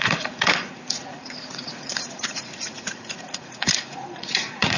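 Light handling sounds on a tabletop: a few sharp taps and knocks, with small crackling ticks of a folded paper coffee filter being pressed and moved between them.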